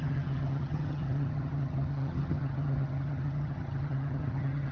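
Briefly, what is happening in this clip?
A boat's diesel engine droning steadily at one constant pitch, with a few brief gusts of wind on the microphone.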